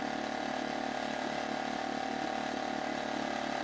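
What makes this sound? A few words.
outboard motor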